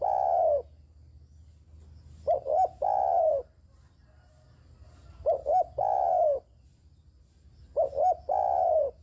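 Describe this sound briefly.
Spotted dove (tekukur) cooing, a female's call to a male.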